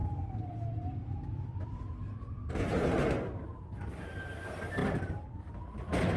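A siren wailing, its pitch sliding slowly up and down. Two short, loud bursts of noise cut across it, about two and a half seconds in and again near the end.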